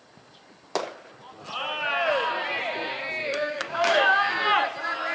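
A pitched baseball meets the catcher's mitt in a single sharp pop about a second in. From about two seconds on, several players' voices shout and call out loudly over one another, with a second sharp crack near four seconds.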